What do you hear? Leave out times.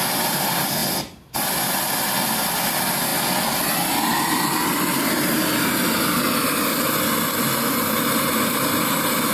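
Gas torch flame burning as a loud, steady rushing noise while it heats the copper refrigerant lines at a refrigerator compressor to unsolder them.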